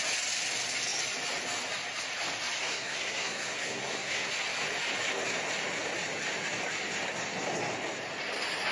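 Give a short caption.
Model train rolling past on layout track: a steady rolling hiss with rapid clicking of the small wheels over the rail joints.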